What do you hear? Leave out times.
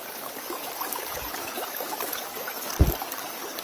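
Creek water rushing steadily through a small sluice box over gravel.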